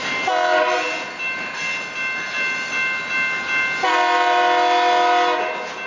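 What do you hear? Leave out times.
Freight train passing through a grade crossing. The crossing signal bells ring steadily, wheels clatter over the rails as the cars roll by, and the lead locomotive's multi-note air horn sounds about seven separate blasts, mostly long, a few short.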